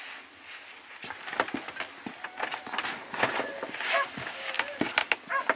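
A fur coat being pulled on and adjusted: a run of rustling and handling knocks starting about a second in, with a few short vocal sounds among them.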